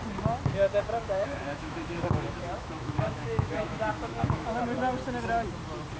People playing basketball and chatting, fountain in the background.
Zoom H2n, 2CH, held in hand.